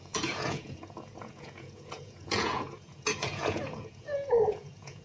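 A spatula knocking and scraping against a wok while stirring a thick fish-head curry (gulai), with four sharp clinks and quieter scraping between them. A short pitched sound is heard about four and a half seconds in.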